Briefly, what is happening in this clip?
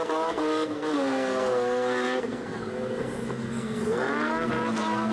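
BMW E36 3 Series rally car's engine revving hard on a lap of a dirt track, its pitch climbing and dropping again and again as it shifts and lifts for the corners.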